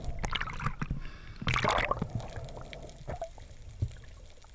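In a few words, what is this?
water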